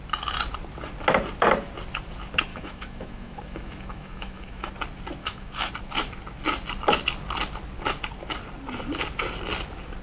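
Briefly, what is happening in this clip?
Close-miked chewing and crunching of a hand-eaten meal of fried fish, rice and raw vegetables, with scattered wet mouth clicks and a few louder crunches.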